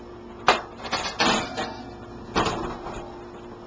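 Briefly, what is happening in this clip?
Metal frying pan clanking against an electric coil stovetop as it is moved and set on a burner.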